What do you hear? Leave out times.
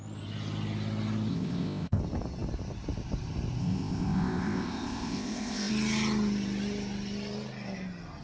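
Diesel truck engines revving hard, pitch climbing and falling again and again, across several short clips that cut from one to the next.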